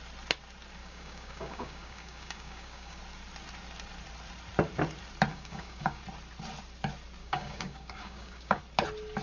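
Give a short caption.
Spatula scraping and stirring soft tofu, egg and shrimp in a nonstick frying pan as it sizzles over the heat, with many short scrapes and taps.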